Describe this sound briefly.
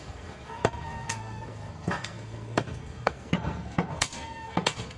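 A heavy butcher's knife chops mutton into pieces on a wooden tree-stump block.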